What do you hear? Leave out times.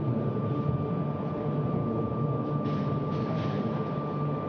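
Steady machinery hum and noise of equipment running in a large hall.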